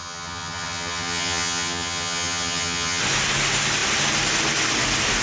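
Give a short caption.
Road traffic noise.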